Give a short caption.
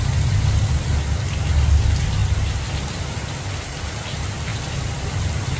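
Heavy downpour hissing steadily through tree leaves.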